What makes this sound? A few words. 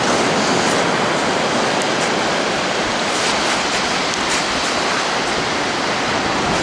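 surf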